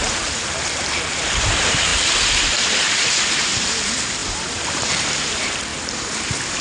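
Small waves washing onto a sandy beach, a steady hiss that swells louder about one and a half seconds in and eases off after.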